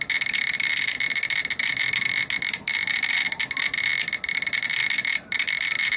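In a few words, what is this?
Geiger counter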